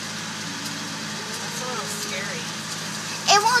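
Steady low hum of a car engine idling, heard from inside the car's cabin, under faint talk; a child speaks loudly near the end.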